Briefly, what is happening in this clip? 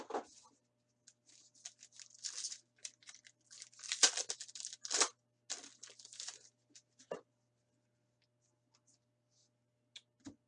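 A Titanium hockey card box being torn open and its packs ripped open: repeated tearing and crinkling of cardboard and pack wrappers with scattered knocks.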